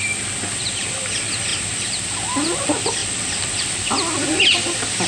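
Domestic hens clucking as they feed, with short high chirps scattered through and a sharper chirp about four and a half seconds in. A steady high hiss runs underneath.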